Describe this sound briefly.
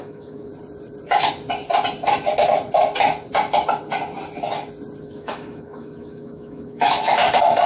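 Kitchen clatter in irregular bursts: rapid knocks and scrapes of hands and a utensil against metal cans and a plastic tub of fruit, with short pauses between.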